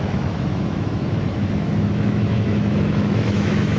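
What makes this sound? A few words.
motorcycle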